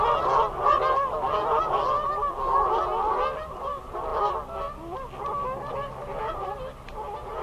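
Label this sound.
goose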